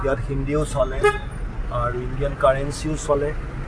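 Steady low engine and road rumble heard from inside a taxi in slow city traffic, with car horns tooting, under a person talking.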